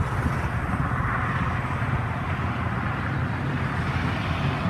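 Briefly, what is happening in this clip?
Mini bike's small engine running at a distance, coming and going slightly.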